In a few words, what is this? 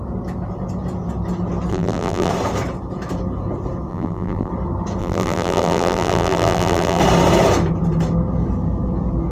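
sewing machine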